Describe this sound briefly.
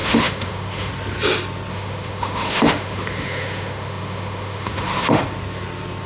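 Chef's knife slicing peeled raw potatoes into thick rounds. Each cut ends in a knock of the blade on a plastic cutting board, about six cuts at uneven intervals.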